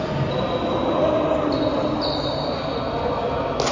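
A single sharp volleyball impact near the end, echoing through a large sports hall, over indistinct chatter of players.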